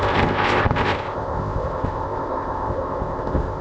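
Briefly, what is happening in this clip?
Heavy wind rush and tyre rumble from a Himiway Zebra fat-tyre electric bike ridden at speed.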